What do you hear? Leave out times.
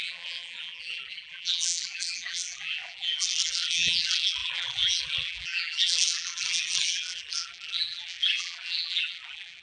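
A colony of budgerigars chattering, many chirps and warbles overlapping without a break.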